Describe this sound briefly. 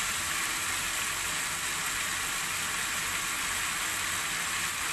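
Minced beef frying in a pan, with a steady sizzle.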